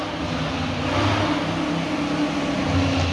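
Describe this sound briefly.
Monster ride truck's engine running and revving as it drives over the dirt, its pitch rising and falling several times.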